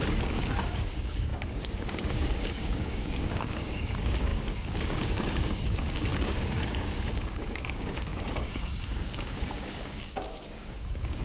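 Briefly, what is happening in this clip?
Nukeproof Mega 290 downhill mountain bike ridden over a rough trail: tyre noise and the rattle and clatter of chain and frame over bumps, with wind buffeting the action camera's microphone.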